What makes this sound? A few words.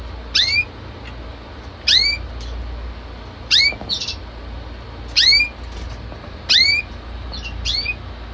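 canary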